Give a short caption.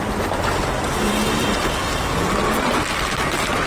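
Outdoor street ambience with a scooter passing close by, its motor sound rising a little as it approaches.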